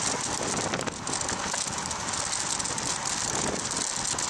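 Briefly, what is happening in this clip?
Road bike coasting fast downhill: the rear freehub ratchet buzzes steadily under rushing wind on the microphone, with clicks and rattles from the bouncing bike-mounted camera.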